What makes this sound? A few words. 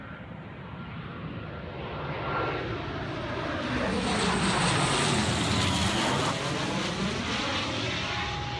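jet aircraft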